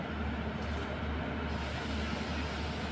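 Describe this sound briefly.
Diesel train running, a steady low hum with a faint pulse.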